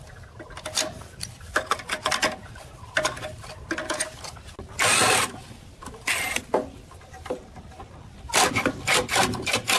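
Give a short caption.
Small metal clicks and clinks of nuts, washers and pliers on an electric motor's terminal studs, with short bursts from a cordless impact driver spinning nuts off.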